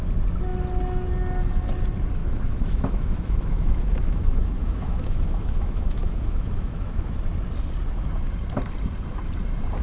ferry jetty in Portland Harbour (UK) - ferry jetty in Portland Harbour